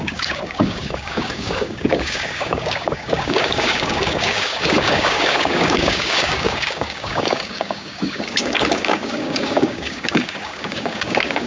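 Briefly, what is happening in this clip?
Water slapping and sloshing against a fishing kayak's hull in choppy sea, with wind on the microphone and scattered knocks and clicks from line and gear being handled aboard.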